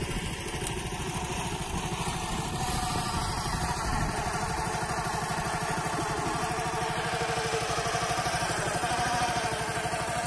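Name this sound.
walking tractor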